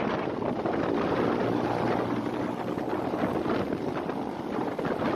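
Wind buffeting the microphone on a moving motorcycle: a loud, steady rushing noise with the bike's running noise under it.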